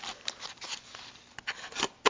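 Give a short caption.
Scissors snipping and prying at a cardboard packaging tray.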